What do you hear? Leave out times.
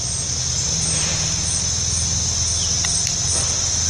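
Steady chorus of insects chirring.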